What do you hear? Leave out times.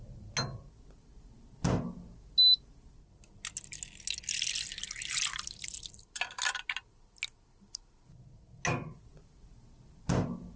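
Small metal lipstick cases and glass jars clicked and knocked down onto a metal wire rack.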